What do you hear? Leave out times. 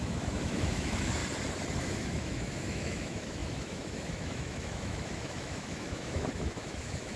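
Big swell waves breaking and crashing against rocks, with foamy water washing across the rock shelf.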